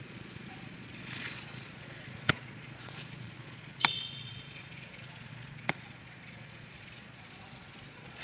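Macaques shifting on dry leaf litter: a couple of soft leaf rustles and three sharp clicks or snaps, about a second and a half apart.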